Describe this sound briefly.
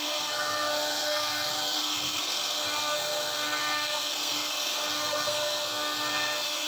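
CNC router spindle running steadily with a high whine while its bit carves a relief pattern into a wooden panel, over the hiss of the bit cutting wood. The upper tones of the whine swell and fade as the cut goes on.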